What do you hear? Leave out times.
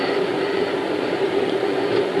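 Steady road noise of a car driving across a covered bridge's deck, heard from inside the cabin: an even tyre rumble with a constant low drone and a few faint ticks.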